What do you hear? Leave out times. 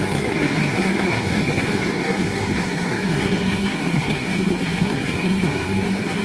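Kubota combine harvester's diesel engine running steadily under load as it cuts rice, slowly growing quieter as the machine moves away.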